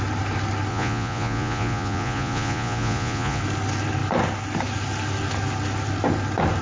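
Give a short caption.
Onion, pepper and tomato sizzling in a frying pan.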